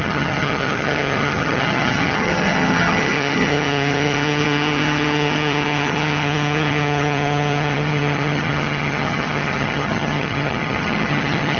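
Motorboat engine passing by: a droning hum that comes in about one and a half seconds in and drops a little in pitch about a second later. It swells to its loudest midway and fades away near the end.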